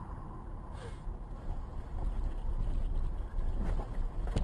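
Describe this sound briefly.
Steady road and engine noise of a car.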